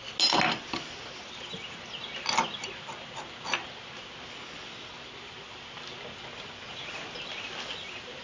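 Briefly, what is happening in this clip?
Metal parts being handled on a horizontal milling machine.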